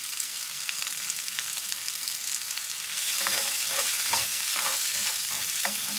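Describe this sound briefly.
Onion, frozen mixed vegetables and sausage sizzling in oil in a non-stick frying pan, with faint clicks as sausage is snipped into it with kitchen scissors.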